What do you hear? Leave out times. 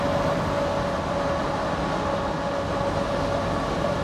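Scania truck's tyres and engine running steadily through a road tunnel, a continuous roar with a steady mid-pitched hum, echoing off the tunnel walls.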